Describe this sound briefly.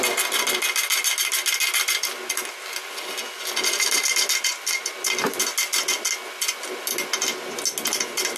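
An electric motor runs with a steady hum.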